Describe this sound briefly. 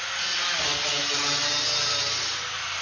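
Electric angle grinder cutting into the rusted sheet-metal cowl of a 1968 Chevy C-10 cab: a loud whine with a hiss of metal, its pitch sagging and wavering as the disc bites.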